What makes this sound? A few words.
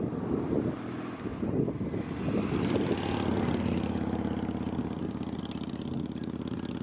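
vehicle engine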